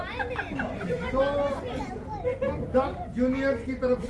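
Several people talking at once: overlapping party chatter in a busy room.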